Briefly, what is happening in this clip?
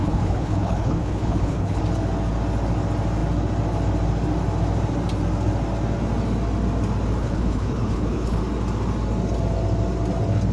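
MTZ 1025.3 tractor's four-cylinder diesel engine running steadily under load while pulling a two-shank subsoiler through the soil, heard from inside the cab.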